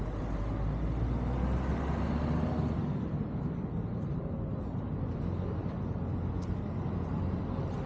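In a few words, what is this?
road traffic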